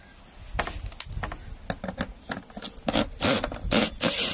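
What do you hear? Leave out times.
Scattered clicks, taps and small metallic rattles of lock hardware and screws being handled and fitted to a wooden box.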